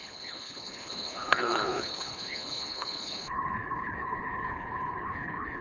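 Steady, shrill chirring of crickets and other insects, with a man's brief distant call about one and a half seconds in. A little past halfway the sound cuts abruptly to a lower, steady two-tone drone.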